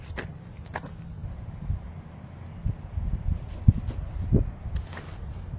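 Footsteps through dry fallen leaves on grass: a few irregular, uneven steps with short knocks.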